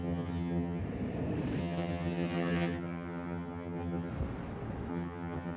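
Jet noise from a Boeing 737-200 Advanced's Pratt & Whitney JT8D engines as the airliner flies away, a rough rushing sound that grows brighter and hissier. About two and a half seconds in it cuts abruptly to a quieter, more distant rumble with a faint steady whine.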